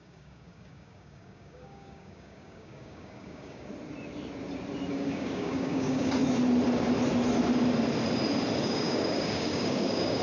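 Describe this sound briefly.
A diesel-hauled passenger train pulling into a station platform.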